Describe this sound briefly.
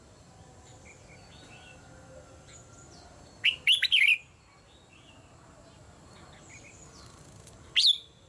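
Red-whiskered bulbul singing.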